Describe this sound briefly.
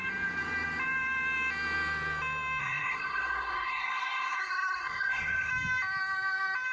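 Dutch ambulance sirens sounding two-tone, alternating between a high and a low pitch.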